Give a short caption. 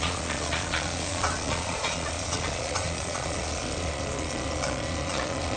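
Hot oil sizzling steadily in a wok as ingredients fry, with a spatula stirring and knocking against the pan many times.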